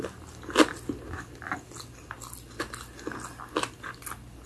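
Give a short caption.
Close-up eating sounds of a person chewing and biting barbecue chicken and rice by hand: soft chewing with crisp crunches and sharp wet mouth clicks at irregular intervals.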